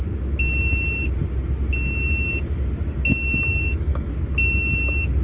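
Cab warning beeper of a UD Quester truck sounding a high, even beep four times, about one every 1.3 s, over the low, steady running of the truck's engine. The alarm is the seat-belt warning for an unfastened driver's belt.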